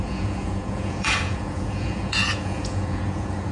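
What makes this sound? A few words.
spoon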